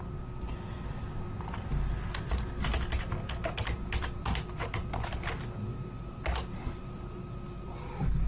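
Typing on a computer keyboard: a run of quick keystrokes, thickest in the middle, then one louder click about six and a half seconds in.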